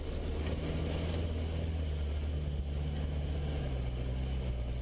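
Land Rover Discovery 1's 300Tdi turbo-diesel four-cylinder engine running at low speed while driving over a rutted mud track, heard from inside the cabin. The engine note rises a little about a second in and drops back near the end.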